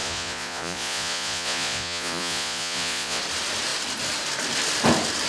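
Dense, steady patter of camera shutters and laptop keys clicking, with one louder knock about five seconds in.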